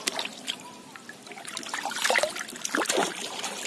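Shallow muddy water trickling and splashing in irregular small bursts as a hand gropes through it and lifts out dripping fish, busier from about two seconds in.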